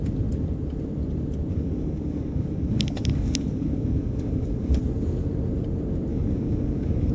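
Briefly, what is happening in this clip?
Car driving, heard from inside the cabin: a steady low rumble of engine and tyres.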